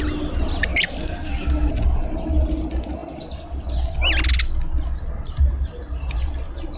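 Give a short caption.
Birds chirping and squawking in short, scattered calls, about a dozen spread through, some sliding in pitch, over a steady low rumble.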